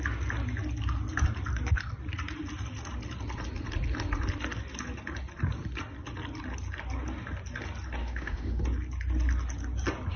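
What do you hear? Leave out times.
A dog eating moist rice-like food from a bowl.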